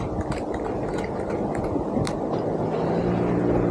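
Open-air wind and sea noise on a small fishing boat, broken by two sharp clicks a little over two and a half seconds apart. A low steady hum joins in near the end.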